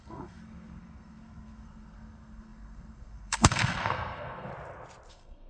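A 20-gauge Crispin flintlock muzzleloading shotgun fired with a 100-grain powder charge of #6 shot. There are two sharp cracks a split second apart, the lock's ignition and then the main charge going off, about three seconds in. The report then dies away over about a second and a half.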